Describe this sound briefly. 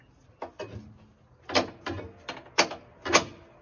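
Irregular metal clanks and knocks as a rear suspension trailing arm is worked into its mounts on a Porsche 911 body, about a dozen strikes with brief ringing.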